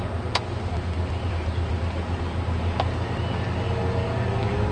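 Motorboat engine running steadily with a low hum, and two sharp clicks, one about half a second in and one at three seconds.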